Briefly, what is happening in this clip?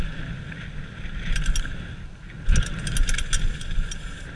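Mountain bike running fast down a dirt forest trail: wind buffeting the microphone and tyre rumble, with the bike rattling and clicking over bumps.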